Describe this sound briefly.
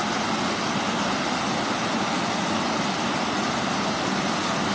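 Water pouring over a concrete weir into a shallow pool: a steady, unbroken rush.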